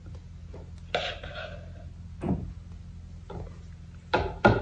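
Spatula scraping thick sea moss gel out of a glass blender jar, with a few short scrapes and knocks against the glass; two sharper taps close together near the end are the loudest.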